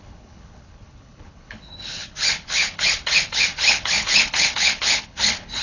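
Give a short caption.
Cordless drill driving a 3-inch screw through the door jamb into the stud.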